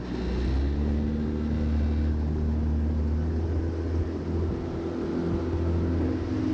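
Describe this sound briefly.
Motorboat engine running under way.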